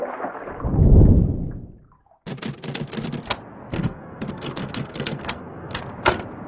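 A rushing swell with a deep low boom peaking just under one and a half seconds in, then typewriter keys clacking in quick, irregular strikes from about two and a half to six and a half seconds in over a steady faint hiss.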